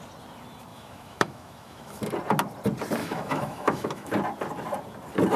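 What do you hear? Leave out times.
A Honda Odyssey front door latch assembly and its cables being wiggled and worked down inside the hollow steel door: a tight fit, with plastic and metal knocking, rattling and scraping against the door's inner panel.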